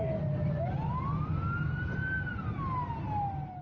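Emergency vehicle siren wailing in a slow rise and fall, climbing from about a second in and falling again toward the end, over a steady low rumble of city traffic.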